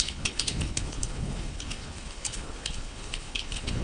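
Computer keyboard being typed on: faint keystrokes in short quick runs with gaps between them.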